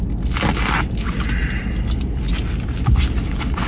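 Scraping and rustling of a package being opened by hand, with a short dull thump about three seconds in.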